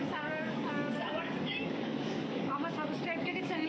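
Women talking close to the microphone over the steady running noise of a metro train carriage in motion.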